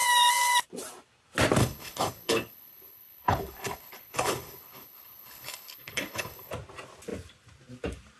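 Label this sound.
workbench handling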